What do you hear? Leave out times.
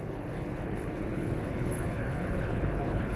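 Traffic noise heard from a scooter moving slowly in congested motorbike and car traffic.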